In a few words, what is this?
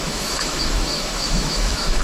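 outdoor ambience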